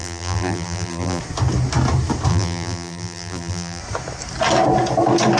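Handling noise from a handheld phone being carried, with small knocks and rustles over a low hum. About four and a half seconds in, a louder sound with a steady pitch comes in.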